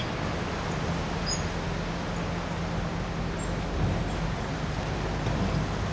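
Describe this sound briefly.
Steady outdoor ambience.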